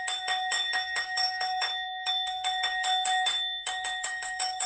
Sound effects > Other
Glass applause 20
applause, cling, clinging, FR-AV2, glass, individual, indoor, NT5, person, Rode, single, solo-crowd, stemware, Tascam, wine-glass, XY